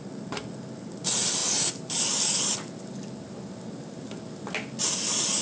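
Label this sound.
spray can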